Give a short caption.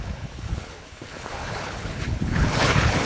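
Skis scraping and hissing over lumpy snow in turns.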